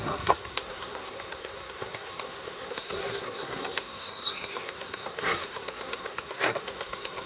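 Small waves lapping and slapping against the hull of an inflatable boat, with many light ticks and three stronger splashes in the second half. A few faint high chirps sound about three and a half seconds in.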